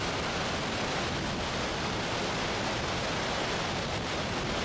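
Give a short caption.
Water from a dam's ski-jump spillway jetting out in huge plumes.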